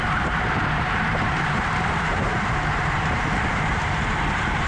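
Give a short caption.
Steady wind noise rushing over a bicycle-mounted camera's microphone at racing speed, with a continuous low rumble beneath.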